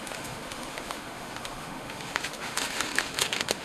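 A climber's hands and rubber-soled shoes scraping and tapping on a granite boulder: a scatter of small scuffs and clicks that comes thicker in the second half, over a steady outdoor hiss.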